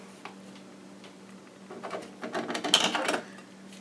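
Metal wire being bent and worked by hand against a rod section to form a line guide: a burst of rapid clicking and scraping about two seconds in, lasting about a second and a half, with a few faint ticks before it and a steady low hum throughout.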